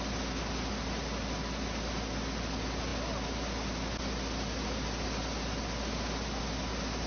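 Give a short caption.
New Holland combine harvester unloading shelled corn: a steady rushing hiss of grain pouring from the auger spout into a truck trailer, over the low hum of the engine and auger.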